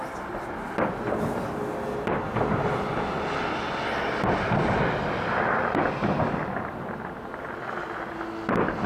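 Fireworks display: aerial shells bursting in a series of sharp bangs, several in quick pairs, with crackling between them.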